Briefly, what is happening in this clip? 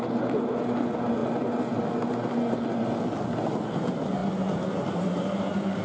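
Kyotei racing boats' two-stroke outboard engines running at full speed, a steady loud drone.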